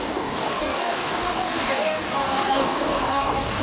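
Indistinct chatter of many people talking in a large, reverberant hall.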